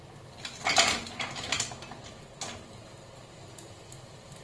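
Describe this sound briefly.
Mussels in their shells tipped from a stainless mesh colander into a frying pan, the shells clattering against the pan and each other in three quick bursts, with clinks of metal and a glass lid.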